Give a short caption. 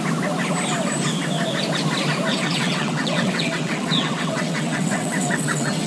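A mix of wild birds calling.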